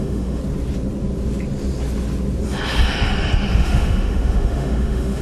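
Steady low room hum under a silent pause, with a breathy rush of noise about two and a half seconds in, lasting a second or so, from a man breathing out heavily with his hand over his face.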